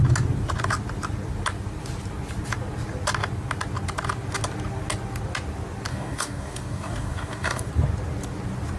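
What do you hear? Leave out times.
Small precision screwdriver working a screw out of a laptop's aluminium bottom case: scattered light clicks and ticks of metal on metal.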